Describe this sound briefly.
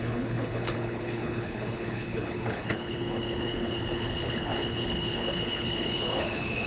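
New York subway train wheels squealing on the rails.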